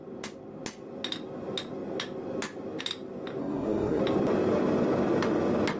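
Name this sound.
hammer on anvil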